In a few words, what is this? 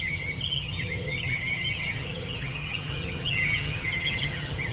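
birds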